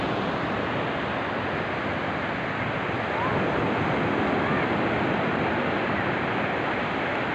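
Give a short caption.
Ocean surf breaking and washing up a sandy beach: a steady rush that swells louder a few times as waves come in.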